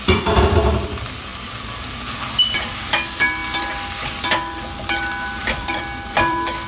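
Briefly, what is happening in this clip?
Brussels sprouts sizzling in butter and sauce in a white ceramic-coated pot as a metal utensil stirs them. The utensil clinks and scrapes against the pot many times, each clink ringing briefly.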